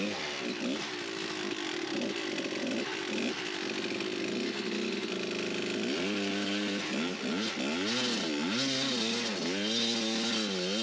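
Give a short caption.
Kawasaki KDX200's two-stroke single-cylinder engine revving as the dirt bike is ridden, its pitch rising and falling over and over with the throttle.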